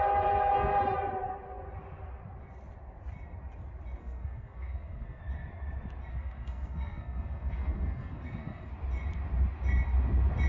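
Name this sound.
freight train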